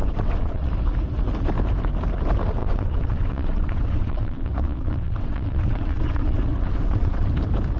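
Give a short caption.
Mountain bike riding along a trail, its tyres crackling over the stony surface and the bike rattling, with a constant rumble of wind and vibration on the action camera's microphone.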